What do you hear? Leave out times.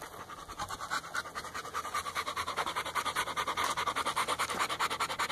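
Dog panting hard with its mouth open in a fast, even rhythm.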